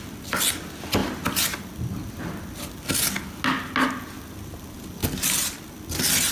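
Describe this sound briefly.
Knife dicing a tomato on a chopping board.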